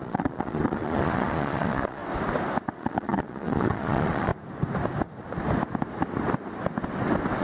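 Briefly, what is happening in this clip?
Aerial fireworks display.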